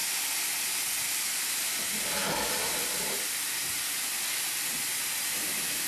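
Rabbit browning in a frying pan: a steady sizzle, with one brief knock about two seconds in.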